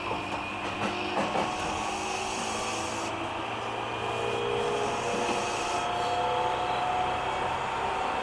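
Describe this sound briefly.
Interior running sound of a JR 205-series electric train gathering speed. The traction motor and gear whine rises steadily in pitch over a steady rumble, with a few sharp clacks from the wheels on the track.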